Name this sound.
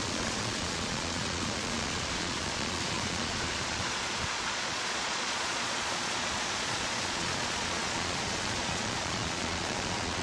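rain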